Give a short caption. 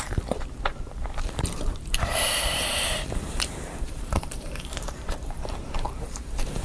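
Close-miked eating: chewing and biting mouthfuls of loaded chicken fries, with crunches and many short sharp mouth clicks throughout.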